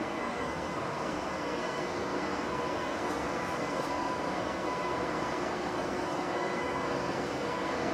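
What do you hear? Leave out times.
EH200 electric locomotive passing slowly while hauling an E6 Shinkansen set, its cooling blowers whining steadily over the rumble of wheels on rail.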